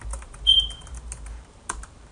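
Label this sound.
computer keyboard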